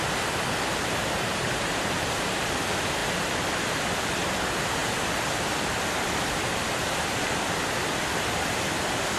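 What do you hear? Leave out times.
Rinka waterfall, a tall plume of water falling down a rock cliff: a loud, steady rush of water that does not change.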